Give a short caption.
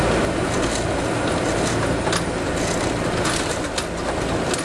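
Steady engine and road noise inside a moving car at highway speed, with a low hum and a few scattered clicks.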